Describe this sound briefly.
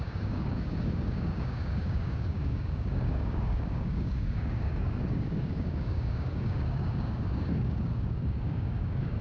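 Wind buffeting the microphone: a loud, steady rush, heaviest in the low end and unbroken throughout.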